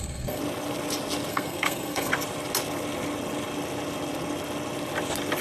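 A steady low hum with a handful of light, sharp clicks of a utensil against a stainless steel pan as the chicken adobo pieces are moved around, most of them about one to two seconds in and two more near the end. The sound cuts off abruptly just before the end.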